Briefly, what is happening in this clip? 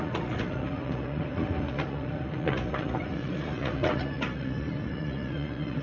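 Diesel engine of a JCB 3DX backhoe loader running steadily under load as the hydraulic arm swings and digs.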